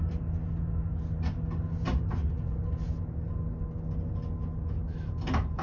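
Steel stovepipe adapter being worked onto a stovepipe by hand: scattered light clicks and knocks of metal parts, with two sharper knocks about five and a half seconds in, over a steady low hum.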